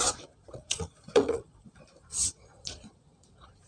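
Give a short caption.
A person eating with her fingers: chewing and mouth sounds.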